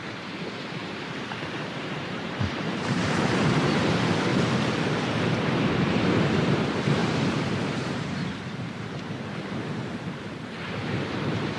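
Gentle sea waves breaking on a sandy beach and washing up the sand. One wave swells about two and a half seconds in, stays loudest for a few seconds, then fades, and a smaller one rises near the end.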